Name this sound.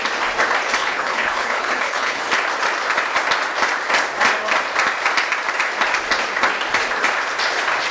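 audience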